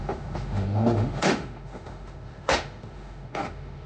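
Plastic body-panel clips on a Honda PCX 125 scooter's cowl snapping loose as they are pried with a plastic trim tool: three sharp clicks, the loudest about one and a half seconds in and a fainter one near the end.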